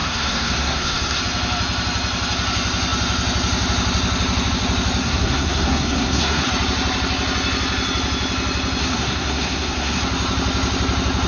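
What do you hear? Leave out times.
Vertical band saw ripping soft albasia wood.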